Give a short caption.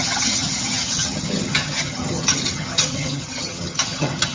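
Food sizzling on a steel teppanyaki griddle while a knife and carving fork scrape and tap against the hot plate, giving about a dozen sharp metallic clicks over the steady frying hiss.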